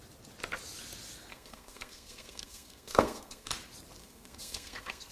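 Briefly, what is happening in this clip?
Sheets of paper being handled and shuffled on a meeting table.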